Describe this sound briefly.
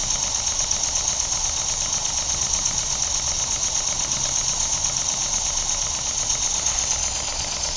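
Danni #1 model horizontal steam engine, built from a Bengs kit, running fast on steam from a small horizontal boiler. It gives a rapid, even run of ticking exhaust beats over a steady steam hiss.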